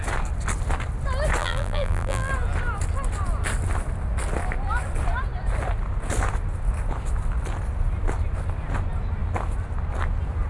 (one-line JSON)
{"title": "Xinsheng Park - Taipei EXPO Park - Walk", "date": "2014-02-16 20:47:00", "description": "迷宮花園, Traffic Sound, Binaural recordings, Zoom H4n+ Soundman OKM II", "latitude": "25.07", "longitude": "121.53", "timezone": "Asia/Taipei"}